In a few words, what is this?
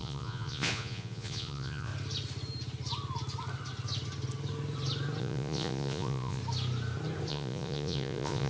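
bird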